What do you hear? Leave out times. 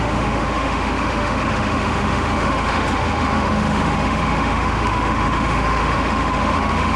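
Ford pickup's diesel engine running steadily as the truck backs in, growing louder as it nears.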